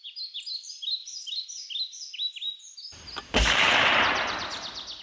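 Songbirds chirping in quick repeated notes, then a single gunshot about three seconds in whose echo trails off over the next second or two.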